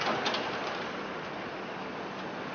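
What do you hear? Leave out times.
Caterpillar 374 excavator's diesel engine running steadily while it works on a demolition site.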